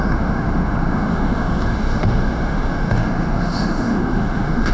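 Room tone of the recording: a steady low hiss with a faint hum, and two faint clicks, one about two seconds in and one near the end.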